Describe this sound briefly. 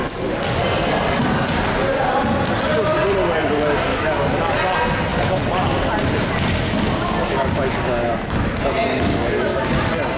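Basketball game in a gym: the ball bouncing on the hardwood floor and sneakers squeaking as players run, over steady indistinct chatter of spectators' voices echoing in the hall.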